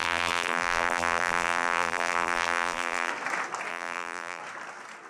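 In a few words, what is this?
applause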